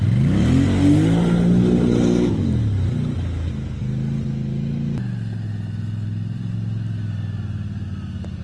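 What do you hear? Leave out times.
2016 Polaris Sportsman 850 ATV's twin-cylinder engine revving up and down over and over as it pulls through deep mud.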